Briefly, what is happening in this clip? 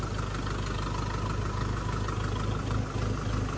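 Tractor engine running steadily with a deep, even hum.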